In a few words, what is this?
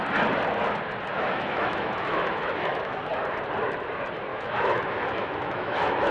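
jet aircraft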